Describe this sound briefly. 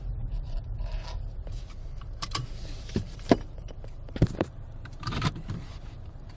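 A car's engine and low rumble as it rolls down a driveway and stops. Several sharp clicks and knocks come from inside the cabin.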